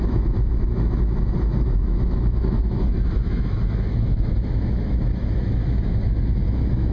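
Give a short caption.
Steady road and engine noise of a car driving along, heard from inside it, with low rumble throughout.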